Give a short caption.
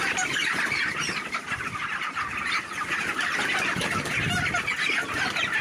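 A large flock of 33-day-old broiler chickens calling and clucking together in a continuous, dense chorus of many overlapping high calls.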